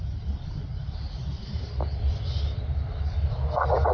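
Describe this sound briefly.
SAAB B17A's Pratt & Whitney Twin Wasp radial engine at take-off power.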